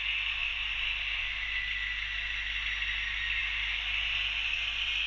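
An N-scale model of an SNCF CC 72000 diesel locomotive pulling away with its coaches, giving a steady whirring, rattling noise with a thin rising whine near the end.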